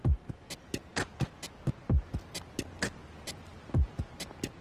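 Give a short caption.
Slow, sparse drum-machine beat.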